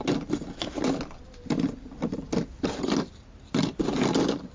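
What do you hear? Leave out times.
Cardboard jigsaw puzzle pieces being shuffled, slid and fitted together by hand: an irregular run of rustles, scrapes and light taps.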